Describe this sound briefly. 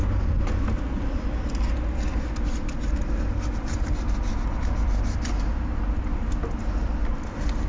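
Filleting knife ticking and scraping along the fin rays and backbone of a skinned horse-face filefish as the fillet is cut away on a wooden board: an irregular scatter of crisp clicks over a steady low hum.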